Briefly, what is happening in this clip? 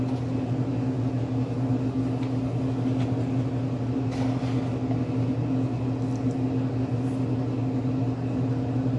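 A steady low mechanical hum made of two droning tones, unchanging throughout, with a few faint ticks now and then.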